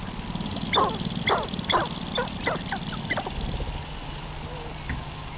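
Sharp-tailed grouse calling on the lek: a run of about seven sharp, steeply falling yelps about half a second in, the first three loudest, then coming quicker and fainter. A low steady rumble runs underneath.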